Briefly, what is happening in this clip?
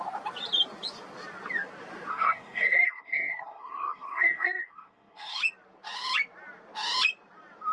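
Juvenile pied butcherbird singing: a varied run of short, clear whistled notes and sliding glides.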